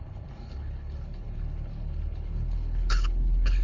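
Low rumble of a car moving slowly over a rural track, heard inside the cabin, growing louder from a little past halfway. Two short coughs come about three seconds in.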